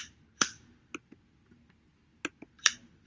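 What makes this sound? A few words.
clapperboard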